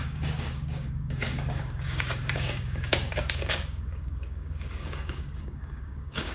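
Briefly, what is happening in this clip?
Paper banknotes being handled and slid into a clear plastic zippered pouch: soft rustling and crinkling broken by scattered light clicks and taps.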